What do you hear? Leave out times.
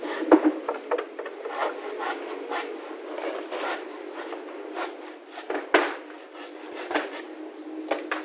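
Plywood being worked by hand.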